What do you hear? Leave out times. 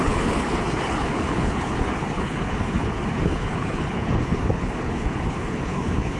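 Atlantic surf breaking and washing up a sandy beach at spring-tide high water, a steady rush that swells now and then as waves wash in, with wind buffeting the microphone.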